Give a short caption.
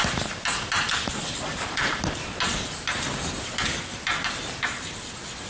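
Chalk writing on a blackboard.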